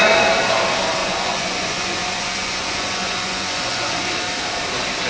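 A man's chanted Quran recitation ends a phrase over a PA system, its echo dying away within about a second, leaving a steady hiss with a low hum.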